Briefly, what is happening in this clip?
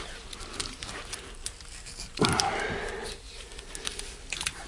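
Black tape being pulled off its roll and wound tightly around a rifle stock and receiver. There are several loud peeling rips spread through, each as a length comes off the roll, with rustling and clicks of handling between them.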